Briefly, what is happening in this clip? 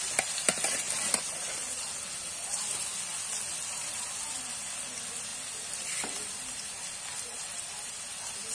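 Tempeh slices deep-frying in hot oil in a wok, a steady sizzle that swells several times, with scattered crackles and clicks.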